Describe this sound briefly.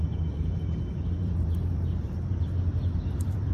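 Steady low mechanical rumble in the background.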